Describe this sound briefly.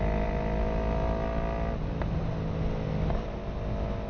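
2020 Yamaha MT-03's 321 cc parallel-twin engine running under way at road speed. Its pitch climbs slowly, dips and changes several times as the throttle varies.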